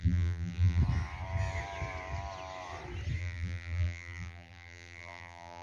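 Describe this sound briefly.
Bleating livestock.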